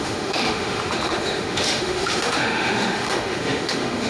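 Metal cooking utensils clinking against a wok and serving dishes as food is dished out: a handful of short, separate clinks about half a second to a second apart over a low hum of room noise.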